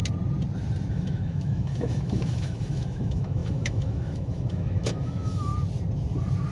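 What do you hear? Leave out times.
A car driving, heard from inside the cabin.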